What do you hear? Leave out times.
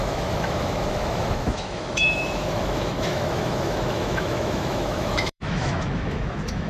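A steady low rumble, with a few light metal clicks and clinks as a brake caliper is handled and lifted off its rotor.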